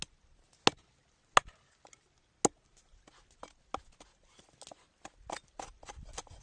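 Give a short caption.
A large knife chopping into a stick of wood braced on a log.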